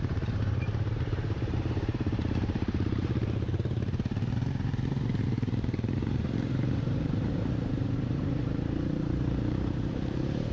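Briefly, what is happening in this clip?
Motorcycle engine running steadily under way.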